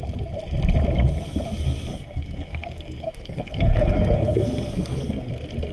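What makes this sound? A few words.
underwater water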